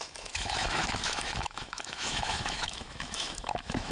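Running footsteps crunching and thudding through dry fallen leaves in woodland, with a couple of sharp knocks along the way.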